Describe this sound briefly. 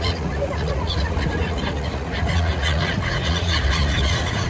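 A flock of migratory birds calling, many short calls overlapping, over a low steady rumble.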